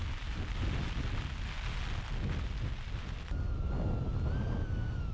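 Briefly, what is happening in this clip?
Strong gusting wind of about 25 to 40 mph blasting the microphone as a heavy, rumbling rush.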